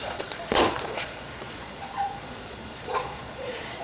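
A single sharp snap a little under a second in, as a Snap Circuits piece is pressed down onto the base grid's metal snap studs, with a couple of lighter clicks close by.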